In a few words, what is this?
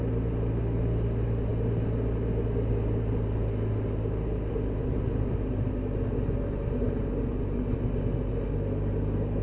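scooter engine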